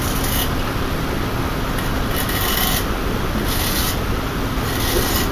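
Straight razor scraping lathered stubble on the neck: four separate rasping strokes, each about half a second to a second long.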